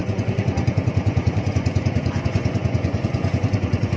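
Small fishing boat's engine running steadily, with a fast, even pulsing beat.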